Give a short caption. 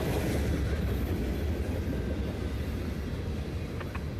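Freight cars of a long manifest train, tank cars and covered hoppers, rolling past at close range: a steady low rumble of steel wheels on rail, with brief high-pitched sounds from the wheels now and then.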